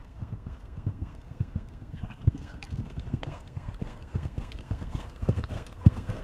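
Hoofbeats of a horse cantering on a sand arena surface, a steady run of low thuds that grow louder as the horse comes close, loudest near the end.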